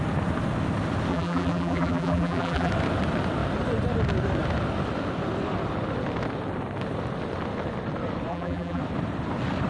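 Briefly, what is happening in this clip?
Wind buffeting the microphone of a moving vehicle, over the steady engine and tyre noise of the vehicle driving along a hill road.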